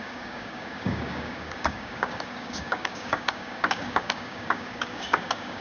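Table tennis rally: a plastic ball struck back and forth, clicking sharply off the rackets and the table. The clicks come about two to three a second, starting about two seconds in with the serve.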